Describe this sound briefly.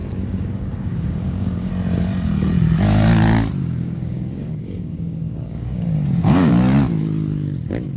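Dirt bike engines running steadily.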